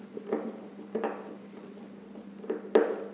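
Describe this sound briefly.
Scattered small clicks, taps and rustles of hookup wires being handled and fastened into screw terminals.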